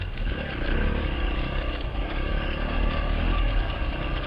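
Yamaha dirt bike engine running, heard faintly and steadily while the bike rides along a trail.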